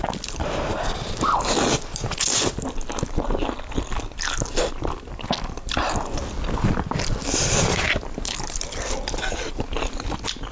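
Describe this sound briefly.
Close-miked eating of stir-fried instant noodles: mouthfuls slurped in and chewed, with many small wet mouth clicks and a couple of longer slurps.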